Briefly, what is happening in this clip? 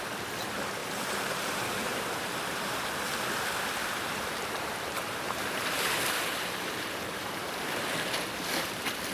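Sea waves breaking and washing up the shore.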